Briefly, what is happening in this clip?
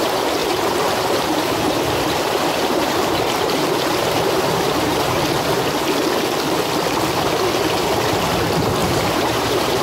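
Shallow creek water running over rocks: a steady, even flow.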